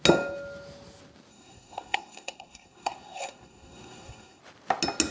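Metal spoon scraping tomato paste out of a tin can into a ceramic bowl of sauce: one sharp ringing clink near the start, a few soft knocks in the middle, and a quick run of about half a dozen ringing taps near the end as the spoon knocks against the can and bowl.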